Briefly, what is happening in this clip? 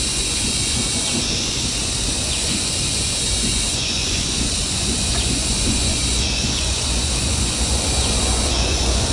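A shrill, steady insect chorus.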